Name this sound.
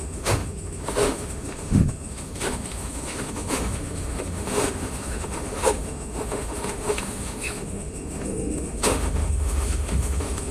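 monitor lizard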